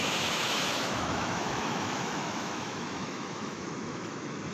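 Surf breaking and washing up the beach, a steady rush of noise mixed with wind. It is loudest for about the first second, then eases.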